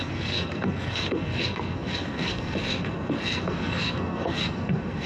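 Fishing reel being cranked to retrieve a topwater popper, with a rasping mechanical whir and high clicks about twice a second. Irregular dull knocks come in among them as the rod is worked.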